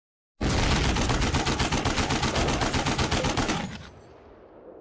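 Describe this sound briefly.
Machine-gun fire.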